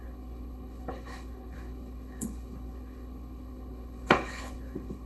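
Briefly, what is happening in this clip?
Kitchen knife cutting soft canned pineapple chunks on a wooden cutting board: a handful of short, irregular knocks of the blade against the board.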